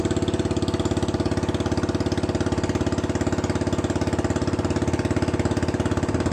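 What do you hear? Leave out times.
Engine of a water pump draining a fish pond, running steadily at an even speed.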